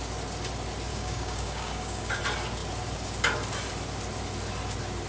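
Burgers and onions sizzling steadily on a Blackstone flat-top griddle, with a few short scrapes of a metal spatula on the griddle top between about two and three and a half seconds in.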